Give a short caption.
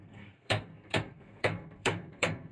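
Small hammer striking repeatedly at the top of an upright plastic water pipe, where it is being fixed to the wall and wooden beam.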